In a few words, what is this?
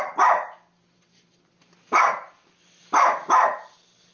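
dog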